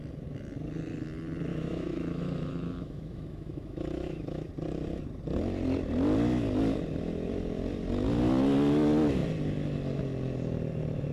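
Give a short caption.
Off-road vehicle engine running hard and revving repeatedly.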